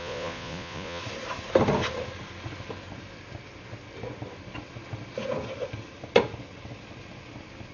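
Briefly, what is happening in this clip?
Sliced onions sizzling in hot oil in a non-stick pot, stirred with a wooden spoon that clicks and knocks against the pot.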